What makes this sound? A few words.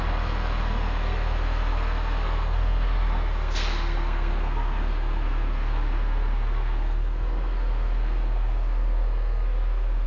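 truck engine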